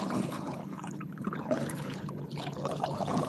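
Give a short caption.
Electric trolling motor on a kayak humming steadily.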